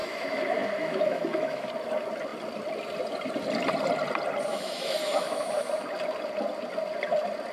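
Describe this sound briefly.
A scuba diver breathing through a regulator underwater.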